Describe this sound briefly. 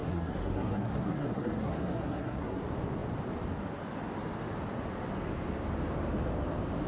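Class 222 Meridian diesel-electric multiple unit approaching round a curve, its underfloor diesel engines and running gear giving a steady low rumble.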